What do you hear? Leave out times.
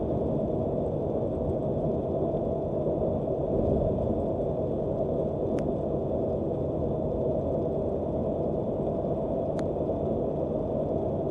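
Steady low rumble of road and engine noise inside a truck's cab at highway speed.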